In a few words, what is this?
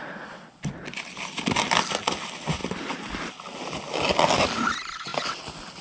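bubble wrap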